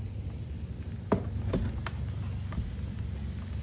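A metal baking sheet of pizza being taken from the oven and handled: four light clicks and knocks, the loudest about a second in, over a steady low hum.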